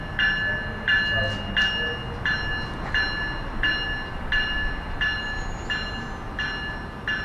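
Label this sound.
train bell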